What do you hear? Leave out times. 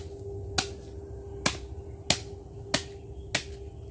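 A machete chopping into a nipa palm fruit head.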